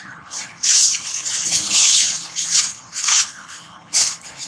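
Wet smacking mouth sounds from macaques, short and irregular, about two a second.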